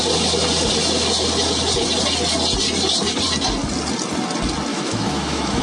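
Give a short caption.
Beaten egg sizzling in hot oil in a large iron wok.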